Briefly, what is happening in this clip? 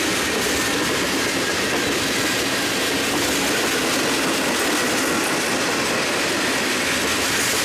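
Freight cars of a mixed train, covered hoppers and tank cars, rolling steadily past at close range: the loud, even noise of steel wheels on rail.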